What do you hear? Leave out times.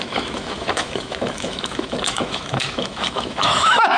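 Close-up mouth sounds of eating fried chicken wings: wet smacks, sucks and clicks as the meat is stripped off the bones in the mouth.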